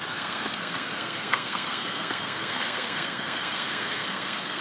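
Steady outdoor background hiss, with a faint click about one and a half seconds in.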